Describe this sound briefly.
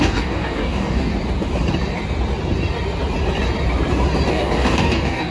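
Empty covered hopper cars of a freight train rolling past close by: a steady rumble of steel wheels on rail with a repeating clickety-clack as the wheels pass.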